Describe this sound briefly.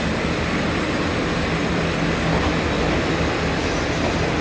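A diesel railcar runs past the station.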